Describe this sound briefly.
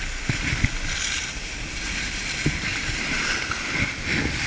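Skis sliding and scraping over hard, icy snow, with wind rushing on the microphone.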